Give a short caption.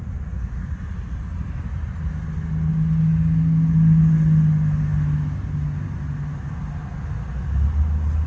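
Road and engine rumble inside a moving car's cabin at highway speed, swelling louder a few times.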